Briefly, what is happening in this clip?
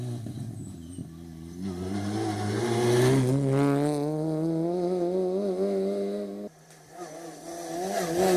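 Rally cars at full stage pace, passing one after another. Each engine revs up, its pitch climbing as the car accelerates, and gets loudest as it goes by. There are several separate passes in a row.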